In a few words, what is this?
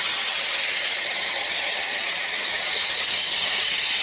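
hiss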